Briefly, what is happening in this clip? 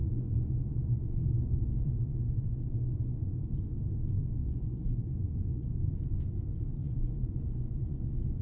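Road noise inside a car driving on a highway.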